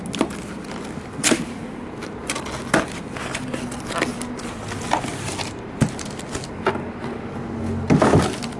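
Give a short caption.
Cardboard card box being slit open and pried apart: scattered sharp clicks and cracks of stiff cardboard.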